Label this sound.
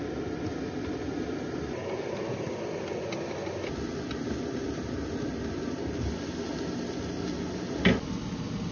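knife chopping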